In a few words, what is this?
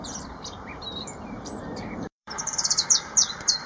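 songbird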